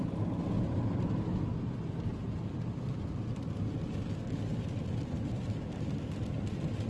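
Steady road and engine noise inside a moving car's cabin, its tyres running over a wet, hail-strewn road.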